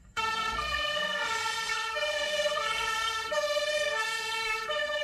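German fire engine's two-tone siren (Martinshorn), starting about half a second in and switching back and forth between a lower and a higher tone, each held for well under a second.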